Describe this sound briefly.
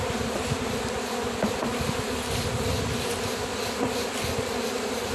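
Honeybee colony buzzing at an open hive: a steady drone of many bees, with a few faint clicks.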